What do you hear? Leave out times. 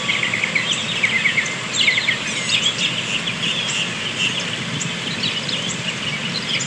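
Many small birds chirping and twittering at once, a dense, unbroken chorus of short high calls over a steady outdoor hiss.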